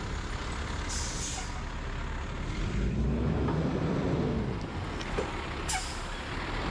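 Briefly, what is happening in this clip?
Garbage truck engine running steadily.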